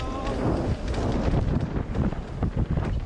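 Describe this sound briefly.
Mountain bike descending a dirt trail at speed: wind buffeting the camera microphone over the rumble and rattle of tyres and suspension on the rough ground.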